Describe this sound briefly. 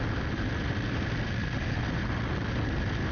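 Onboard sound of a champ kart's single-cylinder four-stroke clone engine running steadily at racing speed, loud and unbroken, with other karts' engines close by.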